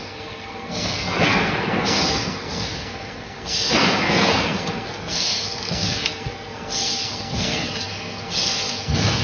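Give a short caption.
Steady hum of factory machinery, with scattered metallic clicks and knocks as stainless-steel parts of a filling machine are handled and fitted.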